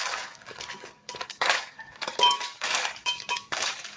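Ice cubes poured from a plastic bag into a glass blender jar, clattering and clinking against the glass in a run of irregular bursts, a few with a short ringing clink.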